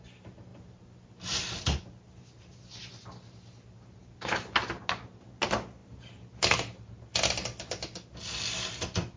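Late-1950s Underwood Leader manual typewriter being loaded with paper: a swish of the sheet sliding in, sharp clacks of the platen and carriage mechanism, and a quick run of ratchet clicks as the platen knob rolls the sheet through, followed by a second paper swish near the end.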